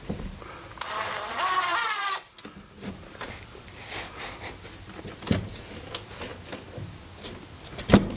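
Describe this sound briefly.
Handheld power drill driving screws to fasten end pieces onto a plywood cabinet.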